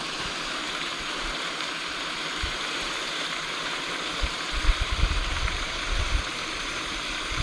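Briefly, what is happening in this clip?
Steady rushing hiss like flowing water.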